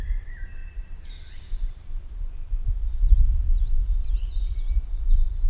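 Birds calling and chirping in short, high notes and quick dipping calls over a strong, uneven low rumble that grows louder about halfway through.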